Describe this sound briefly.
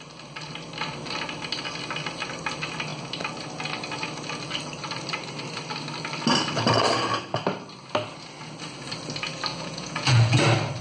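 Used frying oil poured from a plastic bottle into a pot of hot oil and melted rosin, the foaming oil bubbling while a wooden spoon stirs with small clicks against the pot.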